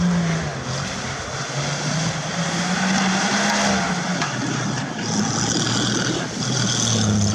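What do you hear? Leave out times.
Jeep CJ Renegade's engine working hard through mud.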